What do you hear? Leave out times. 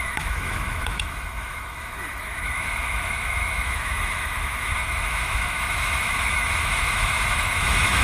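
Steady rush of wind over the camera microphone in flight under a paraglider.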